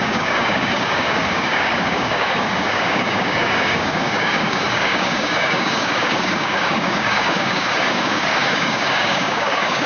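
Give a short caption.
Long freight train of loaded container wagons rolling steadily past, its steel wheels rumbling and clattering on the rails.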